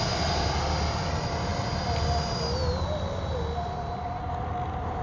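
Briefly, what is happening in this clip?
Electric ducted fan of an 80mm RC jet whining in flight over a rush of air, fading as it moves away.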